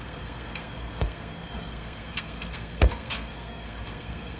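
Tetherball being slapped by hand: two hollow rubber thumps, a light one about a second in and a much louder one about three seconds in, with faint ticks in between.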